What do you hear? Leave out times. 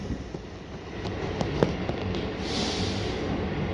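Heavy machinery of a self-loading platform truck working a steel shipping container, running steadily.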